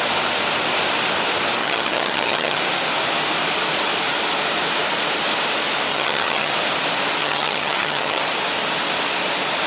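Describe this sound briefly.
Heavy tropical downpour: a dense, steady hiss of rain that holds at an even level throughout.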